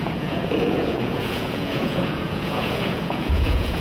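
Steady rushing noise of wind on the microphone, with a short low buffet of wind about three and a half seconds in.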